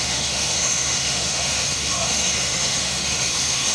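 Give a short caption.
Truck-mounted borehole drilling rig air-drilling a water well: a steady, heavy engine-and-compressor drone under a loud hiss of compressed air blowing cuttings and dust out of the hole.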